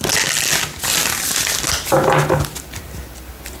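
A deck of oracle cards being shuffled by hand: one brisk burst of cards rattling together, lasting under a second, then quieter rustling as the deck is squared up.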